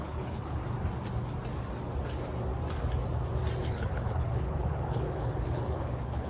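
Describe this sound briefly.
Hunter Key Biscayne ceiling fans running on medium speed, a steady low hum, under a steady high pulsing chirp of crickets.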